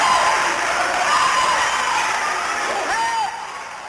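Congregation cheering and shouting, scattered whoops and calls over dense crowd noise, fading down gradually.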